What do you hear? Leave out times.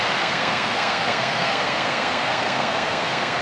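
Rain-swollen woodland creek rushing over rocks, a steady noise of flowing water.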